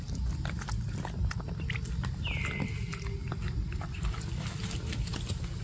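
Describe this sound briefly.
Young macaques picking at and chewing food crumbs close by: scattered small clicks and taps over a low rumble.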